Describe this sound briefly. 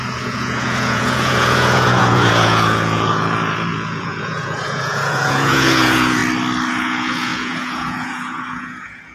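Motor vehicles driving past on a road.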